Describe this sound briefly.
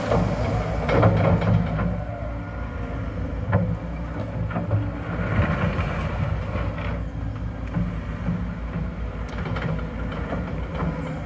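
John Deere compact track loader's diesel engine running steadily while its bucket pushes and dumps crushed stone, with stretches of gravel sliding and scraping and a few sharp clanks.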